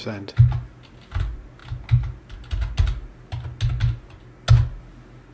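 Typing on a computer keyboard: irregular keystrokes with dull thumps, ending with one louder key press near four and a half seconds in.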